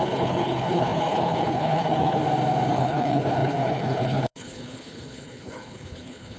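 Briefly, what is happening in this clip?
Noida Metro Aqua Line train moving at the platform with a whine that slowly sinks in pitch.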